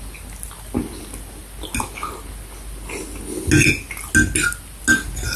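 Metal fork clinking and scraping against a ceramic plate of rice, a few sharp clinks between about three and a half and five and a half seconds in, the first the loudest.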